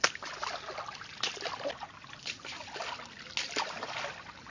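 Pond water splashing and sloshing as a large scaled chitol fish is swished back and forth in it to rinse it, a splash about once a second, the first one loudest.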